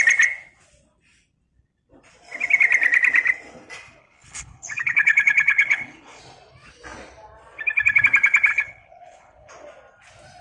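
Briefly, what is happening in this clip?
Yellow-vented bulbul (trucukan) calling.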